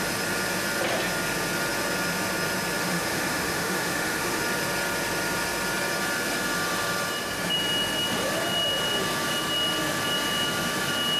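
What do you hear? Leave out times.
Boss JE13 battery-electric forklift running its electric motors: a steady whine with hiss.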